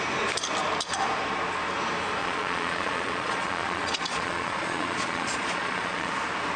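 Steel wrench clinking against the bolts and plate of a machine mould: a couple of sharp metallic clinks about half a second in, another near the middle, and a few fainter taps later, over a steady machinery hum.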